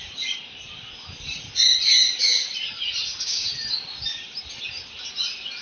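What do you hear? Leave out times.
A colony of budgerigars chattering and chirping continuously, with louder bursts of squawking now and then.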